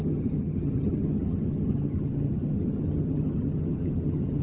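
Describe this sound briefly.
Steady cabin noise of a Boeing 737-9 (737 MAX 9) climbing after takeoff: a low, even rumble of its CFM LEAP-1B jet engines and rushing air, heard from inside the cabin at a window over the wing.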